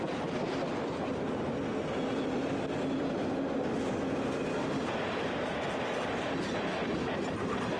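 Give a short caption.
Freight train passing close by: a loud, steady rumble of steel wheels on the rails as autorack, tank and flat cars roll past.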